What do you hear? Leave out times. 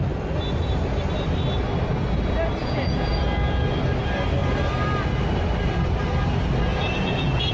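Vehicle horns honking in short toots, one after another, over the rumble of engines in gridlocked street traffic, with a crowd's voices all around.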